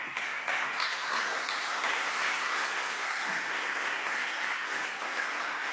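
Audience applauding: a few separate claps at first, swelling within about a second into steady applause that holds and eases slightly near the end.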